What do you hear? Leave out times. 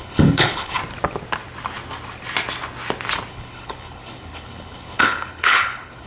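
Paper booklet and plastic Blu-ray case being handled: scattered taps, clicks and rustling.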